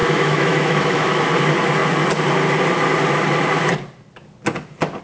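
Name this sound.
food processor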